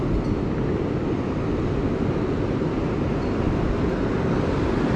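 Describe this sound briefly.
Ocean surf breaking steadily on a beach, a continuous wash of noise.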